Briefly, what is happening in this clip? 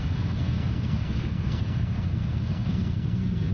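Busy city-street traffic: car and motorcycle engines running steadily as they pass.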